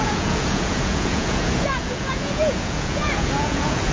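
Fast-flowing river rushing over shallow rapids, a loud, steady, even rush of water, with faint, brief calls from distant voices over it.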